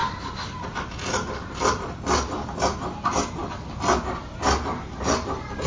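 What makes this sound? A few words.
scissors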